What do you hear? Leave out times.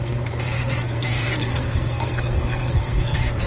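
Aerosol can of Rust-Oleum 2X Ultra Cover spray paint hissing in many short bursts with brief gaps as paint is sprayed, over a steady low hum.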